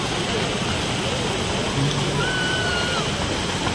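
Steady rushing hiss of many fountain jets spraying into a lake, with faint crowd chatter underneath.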